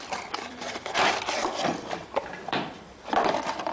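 Cardboard parts box being handled: rustling and light knocks as a new rubber subframe bushing is lifted out of it, with two louder bursts of rustling, about a second in and again near the end.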